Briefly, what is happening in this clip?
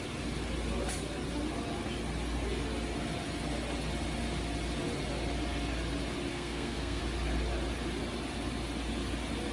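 Steady running noise of a Tsugami CNC Swiss-type lathe machining with coolant flowing.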